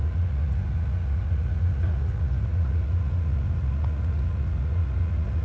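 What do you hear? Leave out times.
A steady low hum throughout.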